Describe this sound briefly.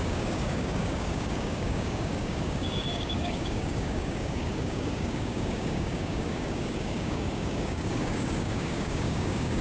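Damodar River floodwater rushing through the open gates of the Durgapur Barrage, a loud, steady, unbroken churn of turbulent water. A huge flood release is under way.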